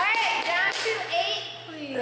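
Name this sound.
clapping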